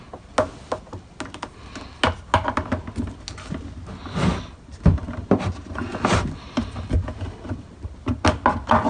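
Scattered light clicks, taps and short rustles of hands handling objects on a workbench, including the plywood-mounted chrome beer-engine pump, with a quick cluster of clicks near the end.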